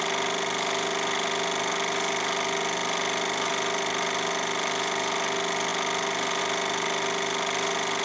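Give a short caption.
Film projector running steadily: a constant mechanical whir and hum with a fast, even flutter from the film-advance mechanism.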